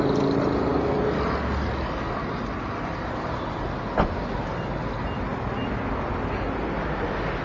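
Steady outdoor traffic and street noise, with a single sharp knock about four seconds in.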